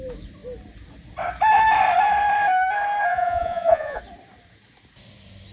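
A rooster crowing once: one long call of nearly three seconds that drops in pitch and breaks off at the end.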